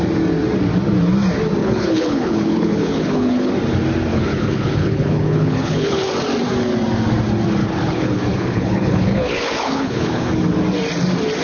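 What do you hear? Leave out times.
Several dirt-track race car engines running hard as they lap the oval, their pitch rising and falling through the turns, with a louder rush each time a car passes close.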